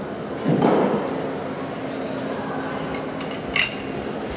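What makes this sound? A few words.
metal clink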